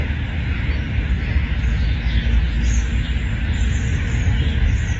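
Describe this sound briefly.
Small birds chirping and twittering on and off over a steady low rumble of wind buffeting the microphone.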